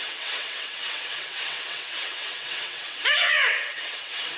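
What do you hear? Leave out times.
Rose-ringed parakeet calling.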